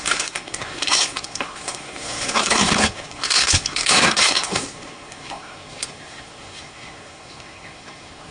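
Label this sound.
packaging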